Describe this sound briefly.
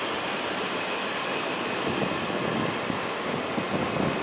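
Aircraft engine running steadily at an airport apron: an even rush with a thin high whine held throughout.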